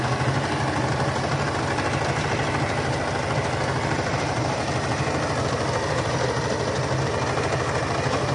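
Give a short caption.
Single-cylinder diesel engine of a two-wheel power tiller running steadily with an even, fast knock. The engine is driving the rotary tiller through wet paddy mud.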